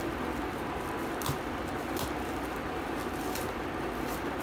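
Plastic and bubble wrap around a can being cut open with a small knife: low rustling with a few sharp crackles.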